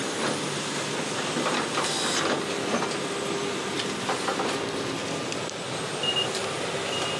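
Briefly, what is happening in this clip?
Caterpillar tracked excavator running steadily, its engine and hydraulics working.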